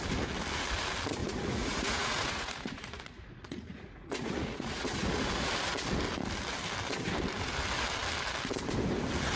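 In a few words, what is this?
firework cake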